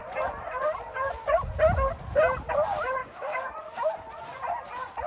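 Hunting dogs yelping and barking in quick, overlapping high calls, several a second, as they run a rabbit.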